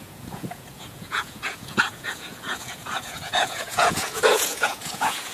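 Chocolate Labrador retriever panting in short breaths, about two or three a second, growing louder as the dog comes close.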